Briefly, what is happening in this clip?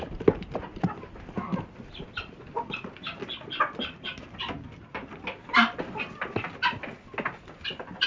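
Chickens clucking in the background.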